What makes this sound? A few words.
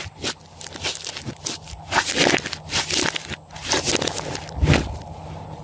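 slime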